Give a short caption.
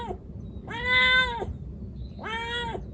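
Young female white calico cat in heat, calling over and over.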